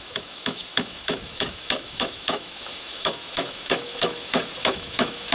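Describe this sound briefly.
A hammer driving nails into a wooden log beam.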